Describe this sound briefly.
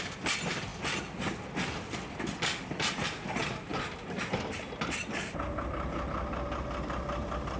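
Narrow-gauge Lxd2 diesel-hydraulic locomotive passing with a tourist train: its engine running over a fast, irregular run of wheel clicks as the carriages cross rail joints.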